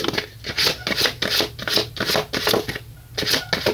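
Tarot cards being shuffled by hand: a run of quick, crisp card snaps and slaps, several a second, with a short pause about three seconds in.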